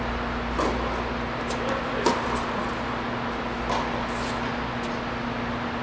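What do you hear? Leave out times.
Tennis balls struck by rackets and bouncing on a hard court during a rally.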